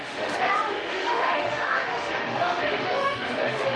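Indistinct overlapping conversation and chatter of diners in a restaurant dining room.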